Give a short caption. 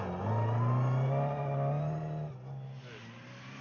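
Several rally cars at speed, one clip after another: engines revving hard, rising and dropping through gear changes.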